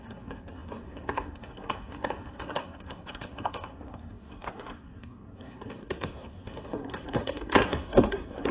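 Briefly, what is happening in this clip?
Irregular clicks, taps and knocks of a screwdriver and plastic body panels being handled while a cover is taken off a Honda Super Cub C125's battery compartment.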